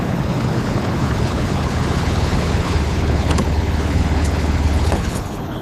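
Full-size SUV rolling up to the curb and stopping: a low engine and tyre rumble builds, then drops away suddenly about five seconds in. A few faint clicks sound over steady street noise.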